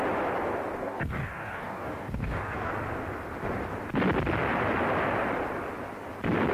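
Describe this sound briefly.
Artillery fire on an old, muffled film soundtrack.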